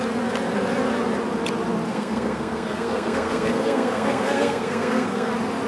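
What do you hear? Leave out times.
Bees in a beehive, a steady dense hum of many wings that hardly rises or falls.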